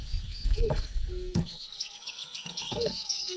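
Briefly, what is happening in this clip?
Nestlings begging in the nest.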